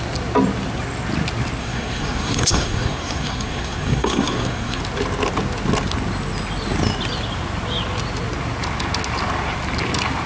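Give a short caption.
Blue tits and great tits at a wire-mesh peanut feeder.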